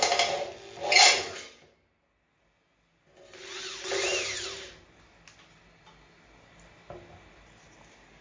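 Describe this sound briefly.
Handheld electric drill running, its twist bit cutting through painted sheet metal.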